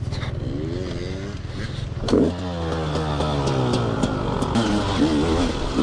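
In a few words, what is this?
dirt bike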